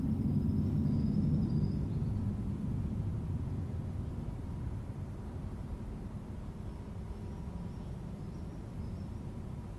海埔路181巷, Xiangshan Dist., Hsinchu City - On the river bank
On the river bank, There are fighters taking off in the distance, Zoom H2n MS+XY